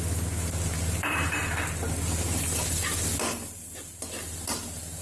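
Onions, spices and chopped tomatoes sizzling in hot oil in a metal pan while a metal spatula stirs them, scraping and clicking against the pan. The sizzle falls quieter about three and a half seconds in, with a few sharp spatula clicks.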